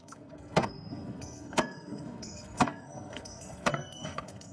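Axe striking a Halligan bar, driving it into a car's door sill to set it as the anchor for a hydraulic ram in a dash roll. Five heavy metal-on-metal blows about a second apart, each ringing briefly.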